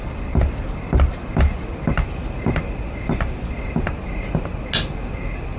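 A series of soft, short knocks, about two a second at an uneven pace, over a faint steady high-pitched trill.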